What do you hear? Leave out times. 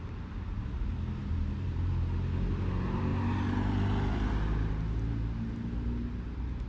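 Street traffic.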